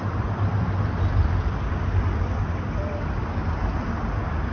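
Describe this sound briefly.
Steady low rumble of city road traffic, with a faint engine hum under it.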